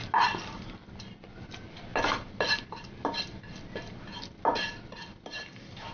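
A spatula scraping and tapping against a pan and a stainless-steel mixer jar as cooked tomato-onion masala is scooped into the jar: about a dozen irregular knocks and scrapes, some leaving a brief ring.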